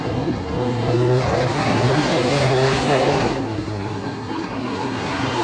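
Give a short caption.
Pro-modified dirt-track race car's V8 engine running at racing speed, its pitch rising and falling through the turns.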